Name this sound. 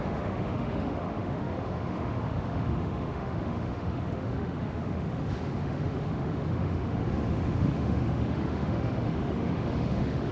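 wind noise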